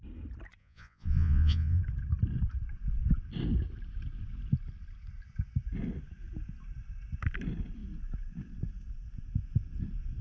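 Muffled underwater sound from a camera in its housing during a freedive: a low rumble of moving water with irregular knocks and thumps, setting in suddenly about a second in.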